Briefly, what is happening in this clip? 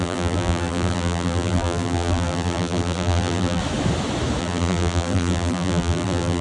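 Surf breaking and washing up on a sandy beach, a steady rushing noise, with wind buffeting the microphone.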